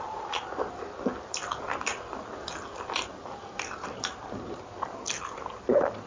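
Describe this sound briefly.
Close-up eating sounds of a person chewing masala dosa: many short, sharp wet smacks and clicks of the mouth.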